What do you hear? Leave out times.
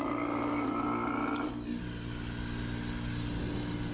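Electric refrigerant vacuum pump running as it pulls a vacuum on a car's air-conditioning system for a leak check.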